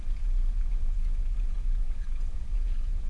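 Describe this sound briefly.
Steady low rumble of a small boat out on open water.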